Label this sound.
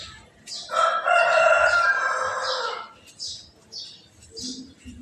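cement scraping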